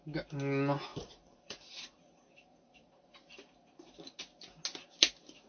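A man's voice, briefly, in a short wordless vocal phrase about half a second in. After it comes near quiet with scattered sharp clicks of a computer mouse and keyboard, a few seconds apart.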